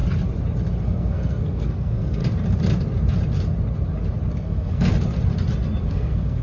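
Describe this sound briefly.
Single-deck service bus cruising at speed, heard from inside the passenger cabin: a steady low engine and road rumble.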